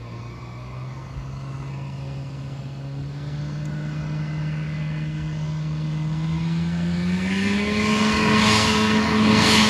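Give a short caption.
Rotax 447 two-stroke engine and propeller of a MiniMax 1600R ultralight at takeoff power.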